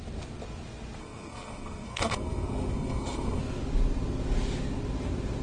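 Steady hiss and hum of a home camcorder's recording, with a single sharp click a little over one and a half seconds in, followed by a low rumble of room noise and movement.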